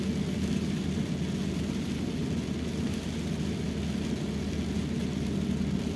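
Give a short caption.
Steady engine and tyre noise inside a Toyota Rush's cabin while driving on a wet road in heavy rain.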